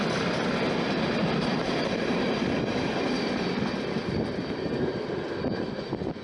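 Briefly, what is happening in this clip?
Steam train passing close by.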